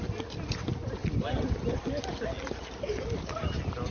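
Low, indistinct talking with footsteps on a concrete sidewalk.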